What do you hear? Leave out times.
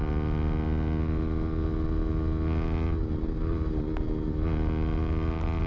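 Yamaha R15M's single-cylinder engine running through an SC Project full-system aftermarket exhaust, heard from the rider's seat at speed.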